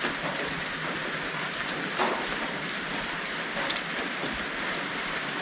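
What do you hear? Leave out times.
Steady rain falling.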